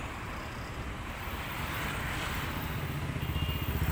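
Motorcycle engine idling close by, its low, rapid pulsing growing louder near the end, over street traffic noise that swells about two seconds in.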